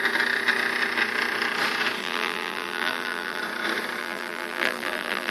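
Stepper motor on a homemade CNC machine axis running steadily clockwise, a steady whine of several tones with a few faint clicks, growing slowly fainter.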